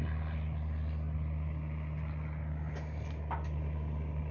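Hose-fed gas soldering iron's burner giving a steady low roar while solder is melted onto a sheet-metal flashing seam, with a few light metallic taps about three seconds in.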